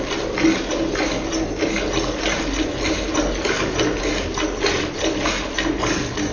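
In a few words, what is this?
milk squirting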